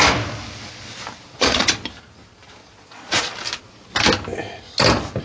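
A spatula knocking and scraping against a frying pan: about six separate short clacks, spaced a second or so apart.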